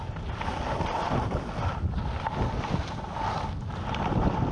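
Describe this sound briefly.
Wind buffeting the microphone of a camera moving fast downhill, a steady low rumble, with the hiss and scrape of skis carving on packed snow swelling and fading with each turn.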